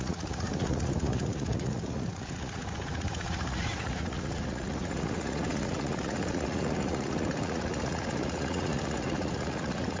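Long-tail boat engine running steadily at speed, a loud, rapid, even chugging.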